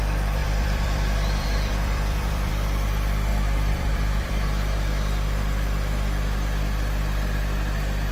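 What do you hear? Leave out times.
Steady low electrical hum of aquarium equipment running, with a constant hiss over it.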